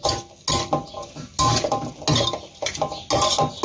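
Metal spoon and spatula clinking and scraping against a metal wok while tossing sliced pork, a quick, irregular run of ringing clinks, several a second.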